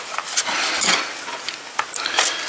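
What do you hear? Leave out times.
Hands working at a small cardboard packet of hobby-knife blades, trying to get it open: irregular rustling and crinkling of the packaging with many sharp crackles.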